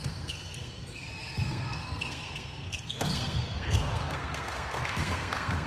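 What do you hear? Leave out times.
Indoor volleyball rally on a hardwood gym court: sneakers squeaking, footfalls and sharp smacks of the ball being hit.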